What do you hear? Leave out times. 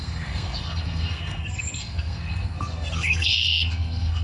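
Wild birds chirping and calling here and there over a low, steady rumble.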